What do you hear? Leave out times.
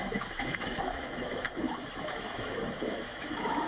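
Underwater pool sound picked up by a camera below the surface: a steady rushing and gurgling of moving water and bubbles, with scattered small knocks and clicks as players in fins kick and grapple over the goal basket.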